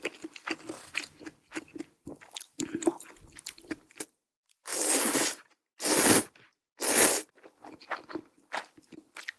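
Close-miked mouth sounds of eating tsukemen noodles: wet chewing, then three long, loud slurps of noodles from the dipping broth about four and a half to seven and a half seconds in, then chewing again.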